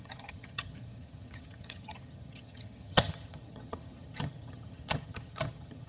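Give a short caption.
Hard plastic toy parts clicking and tapping as they are handled and snapped together: a Supergirl kiddie-meal figure being fitted onto its yellow plastic base. The sharp clicks come at irregular intervals, about a dozen loud ones among fainter taps.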